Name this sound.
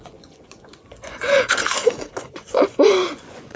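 chewing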